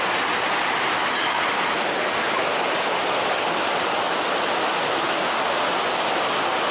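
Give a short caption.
Rushing water of a rocky mountain stream and waterfall: a steady hiss, broken by a couple of sharp clicks.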